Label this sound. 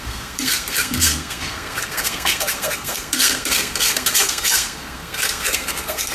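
paintbrush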